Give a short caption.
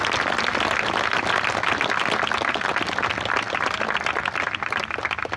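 Crowd applauding.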